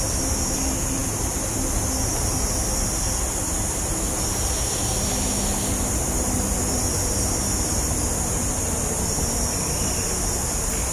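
Rainforest insect chorus: a steady high-pitched shrill drone, with one insect's trill coming in bursts of about a second, repeating roughly every two seconds.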